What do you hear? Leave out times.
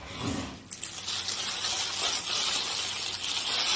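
A small cardboard box being opened and handled, a run of clicks and taps from the flaps.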